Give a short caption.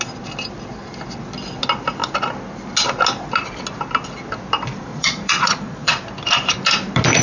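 Steel transmission parts clinking and clicking as a shift fork and shift rail are worked by hand into the sheet-metal shift cover of a Borg Warner T5 five-speed gearbox.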